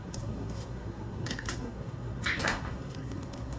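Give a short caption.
Light taps and clicks of planner supplies (tape, sticker sheets, paper) being handled on a desk.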